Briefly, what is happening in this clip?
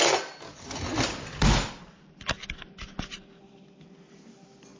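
Metal cutlery rattling and clinking in a kitchen drawer as a hand rummages for a knife.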